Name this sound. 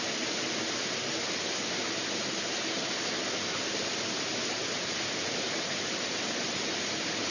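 ambient noise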